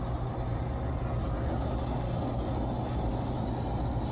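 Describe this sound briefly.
Oxy-acetylene torch brazing a copper refrigeration line onto a stainless-steel TXV fitting, over a steady, loud low rumble of machinery.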